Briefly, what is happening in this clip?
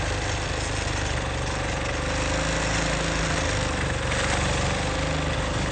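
Argo six-wheel-drive amphibious ATV's engine running steadily as it drives through mud.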